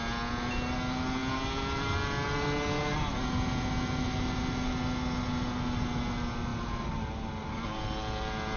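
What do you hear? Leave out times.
Suzuki Satria 120 two-stroke single-cylinder engine under way, heard from the rider's seat.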